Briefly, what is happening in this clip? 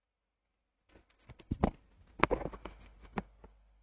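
Computer mouse clicks and keyboard taps.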